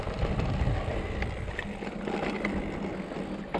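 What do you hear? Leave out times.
Mountain bike rolling fast over a dry dirt singletrack: tyres crunching over loose dirt and small rocks, with the bike rattling and clicking over the bumps. Gusts of wind rumble on the microphone now and then.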